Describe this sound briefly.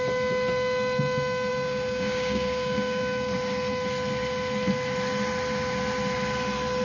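A motor runs at a steady, high, whining pitch.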